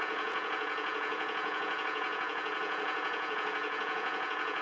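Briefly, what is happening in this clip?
Vevor 4500 high-pressure PCP air compressor running steadily, a loud, even mechanical hum.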